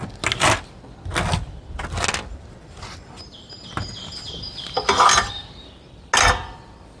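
Brief rubbing strokes of a gloved finger smearing silicone sealant over a rusty hole in a corrugated metal roof sheet, with a bird chirping faintly partway through. About six seconds in comes one sharp knock. Near the end there is a louder rattle of a corrugated roofing sheet being handled.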